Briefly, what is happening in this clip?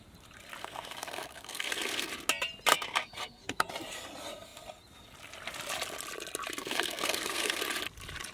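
Macaroni in water being stirred with a perforated metal skimmer in a large metal pot: the water sloshes and splashes in several stretches, with sharp clinks of the skimmer against the pot several times.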